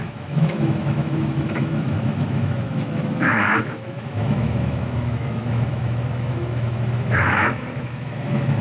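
CAT 950GC wheel loader's diesel engine running steadily while plowing, with a short swish about every four seconds.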